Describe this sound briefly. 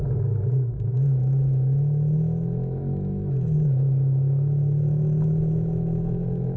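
Motorcycle engine running under way.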